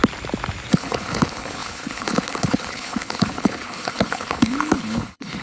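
Heavy rain falling, with sharp, irregular taps of raindrops striking close to the microphone over a steady hiss. The sound cuts out for a moment near the end.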